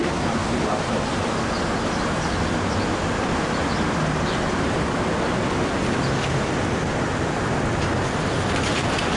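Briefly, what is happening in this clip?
City street traffic on rain-wet roads, a steady wash of tyre and engine noise.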